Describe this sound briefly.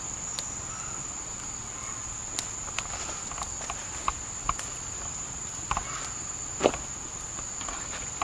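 A steady, high-pitched insect drone, like a cicada or cricket.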